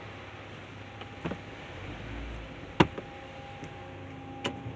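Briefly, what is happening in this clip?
Autec soft-touch car wash equipment heard muffled from inside the car: a steady hum with scattered knocks and clicks.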